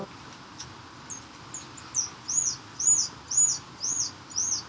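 An animal gives a steady series of short, high chirps, about two a second, each rising and then falling in pitch. The chirps grow louder after the first couple of seconds. At the very start the last notes of a mallet-percussion tune fade out.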